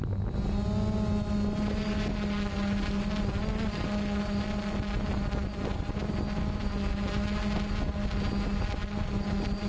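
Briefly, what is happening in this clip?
Quadcopter drone's motors and propellers buzzing steadily in flight, heard from the drone's own camera, their pitch shifting slightly now and then, over a low wind rumble on the microphone.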